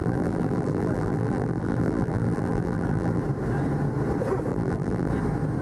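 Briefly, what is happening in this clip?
Steady cabin noise inside a Boeing 757-200 at a window seat over the wing in flight: a loud, even rush of jet engine and airflow noise.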